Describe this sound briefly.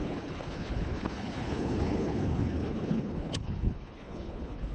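Ocean surf washing and breaking over shoreline rocks, with wind buffeting the microphone.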